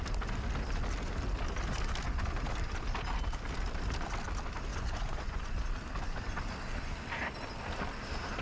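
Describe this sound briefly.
Mountain bike riding fast down a rocky trail, heard from an on-board GoPro: a continuous heavy rush of wind over the microphone, with tyres crunching over rock and dirt and the bike rattling and clattering over bumps.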